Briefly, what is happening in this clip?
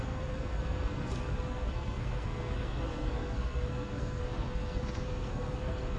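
Steady rumbling room noise of a large indoor exhibition hall.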